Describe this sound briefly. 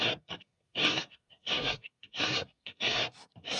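Disc sander running briefly against a wooden bayonet grip scale.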